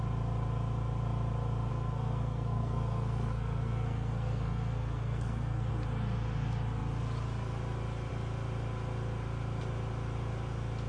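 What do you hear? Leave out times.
Steady low mechanical hum that does not change, with a few faint clicks.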